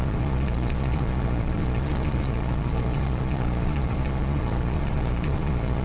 berlin: liberdastraße - the city, the country & me: generator
the city, the country & me: august 20, 2010